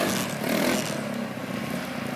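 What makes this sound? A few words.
scooter engine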